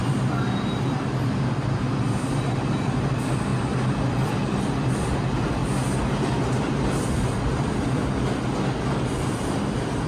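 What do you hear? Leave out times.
An R62A subway train on the (6) local pulling into the station and slowing to a stop, its wheels rumbling on the rails over a steady low hum.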